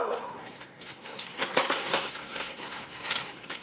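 Phone rubbing and rustling against clothing as it swings on a lanyard, a run of crackly scrapes, with a brief low call in the first second.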